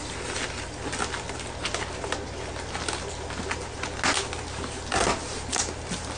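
Fingernails scratching and picking at packing tape on a cardboard box, then a sharp snap about four seconds in and a couple of short crackling rips as the tape pulls loose.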